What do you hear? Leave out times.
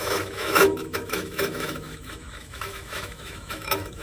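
A transformer's silica gel breather canister being twisted by hand on its mount, the plastic scraping and rubbing against the fitting in irregular strokes.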